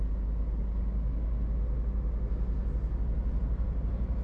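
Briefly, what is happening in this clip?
Scania S500 truck heard from inside the cab: a steady low diesel engine drone with road noise.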